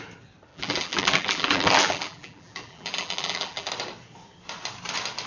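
Ratchet and pawl (ratchet dogs) on the back beam of a Schacht Cricket rigid-heddle loom clicking rapidly as the beam is turned to wind the warp on around paper, in a few runs of fast clicks.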